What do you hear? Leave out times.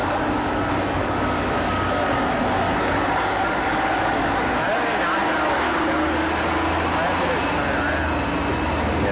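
City street traffic: motor vehicle engines running and tyre noise.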